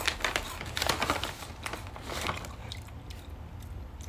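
Light crackly crunching of mini puffed rice cakes being bitten and chewed, mixed with crinkling of the plastic snack bag in hand. The sounds are busiest in the first couple of seconds and then thin out.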